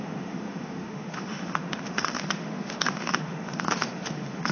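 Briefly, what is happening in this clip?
Footsteps crunching in snow: an irregular series of crisp crunches underfoot.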